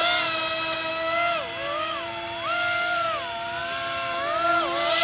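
Electric motors and fans of a small 3D-printed RC hovercraft whining. One pitch holds steady while a second rises and falls about once a second as the throttle is worked.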